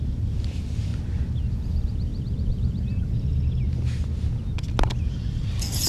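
Outdoor pond ambience with a steady low rumble. About two seconds in comes a short, rapid run of high ticks, about five seconds in a single sharp click, and near the end a brief rush of hissing noise.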